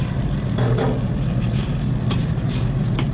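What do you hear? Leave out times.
Kitchen utensils and dishes clinking and knocking now and then.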